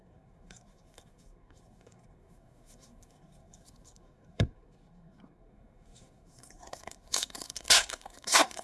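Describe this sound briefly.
A 2017 Donruss baseball card pack wrapper being torn open and crinkled.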